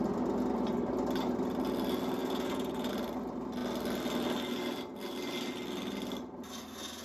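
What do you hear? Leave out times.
Abrasive rubbing on a workpiece.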